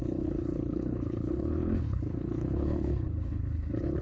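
Dirt bike engine running while riding a rough trail, the revs rising and falling as the throttle opens and eases off a few times.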